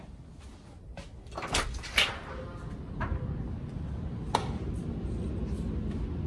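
Interior door opened: a knob-and-latch clatter about one and a half seconds in, the loudest sound, followed by a single sharp click a few seconds later, over a low rumble that grows after the door opens.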